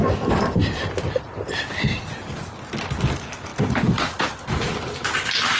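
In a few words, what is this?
handling noise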